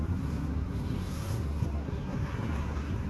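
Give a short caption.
Steady road traffic noise from a busy street.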